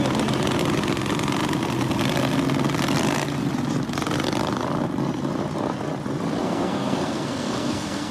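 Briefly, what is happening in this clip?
Several racing lawn mowers' small engines running hard as the pack laps a dirt oval.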